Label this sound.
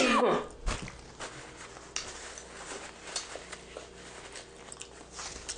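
cough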